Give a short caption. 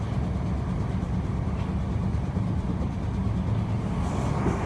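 Merseyrail electric train running at speed, heard from inside the carriage: a steady low rumble of wheels on track.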